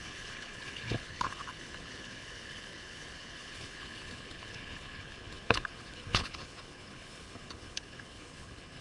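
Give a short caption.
Small brook rushing steadily over a riffle.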